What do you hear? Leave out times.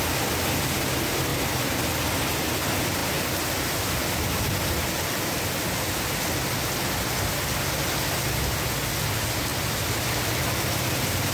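Heavy rain pouring down onto a flooded paved street, a steady, even hiss.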